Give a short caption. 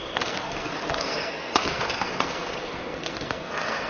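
Badminton rally in a sports hall: sharp racket strikes on the shuttlecock and brief high squeaks of court shoes on the floor, with hall echo.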